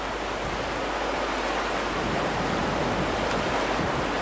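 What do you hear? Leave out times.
Steady rush of sea surf mixed with wind, an even hiss with no distinct breaks or impacts.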